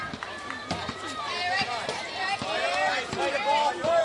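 Several high-pitched young voices calling out and cheering at once, overlapping and growing louder through the second half. A few sharp claps or knocks cut through them.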